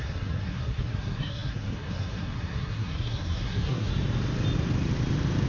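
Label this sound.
traffic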